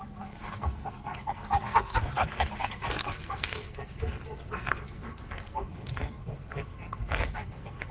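A dog panting as it goes past, with footsteps crunching on a gravel road; loudest two or three seconds in, then fading as they move away.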